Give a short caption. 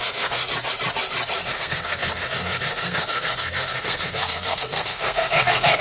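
Small brass wire brush scrubbing rust off a steel knife blade on a wooden board, in rapid back-and-forth strokes.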